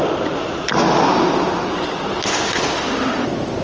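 A sharp knock about a second in, trailing off in a large hard-walled room, then two quick, lighter clicks near the middle.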